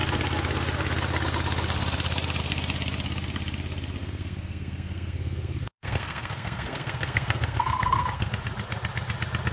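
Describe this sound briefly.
Engine of a Wickham Type 17 rail motor trolley running as it travels along the track, a steady low note that grows louder as the trolley draws near.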